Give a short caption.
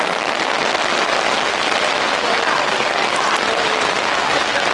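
Heavy rain falling steadily on wet pavement and road: a dense, even hiss of drops with no letup.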